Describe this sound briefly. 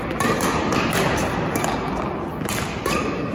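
Badminton rally: about six sharp racket hits on a shuttlecock, irregularly spaced.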